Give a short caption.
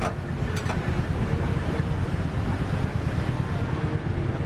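Busy street-market ambience: steady background chatter of voices and road traffic, with two short runs of quick clicks.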